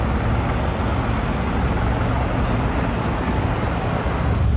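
Steady vehicle and traffic noise, with a deeper engine rumble swelling louder near the end.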